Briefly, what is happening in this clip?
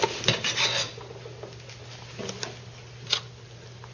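Kitchen knife and utensils clattering against a cutting board and dishes.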